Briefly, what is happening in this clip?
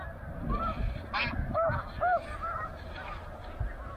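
A flock of snow geese calling, many short honks overlapping on and off.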